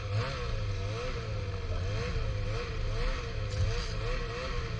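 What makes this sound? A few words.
snowmobile engine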